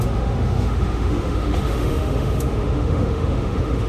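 Steady low background rumble of the room with a faint steady hum, and a few faint light clicks.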